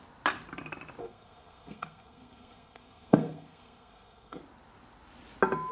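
Small ceramic bonsai pots knocking and clinking as they are picked up and set down, about five sharp knocks with the loudest about halfway through. Near the end a small glazed ceramic pot set down on the stone turntable rings with one steady tone that fades slowly.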